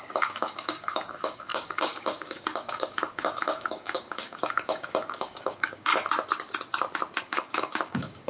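A metal spoon beating instant coffee, sugar and water in a ceramic mug by hand, clinking rapidly against the cup several times a second. The strokes slow and thin out near the end.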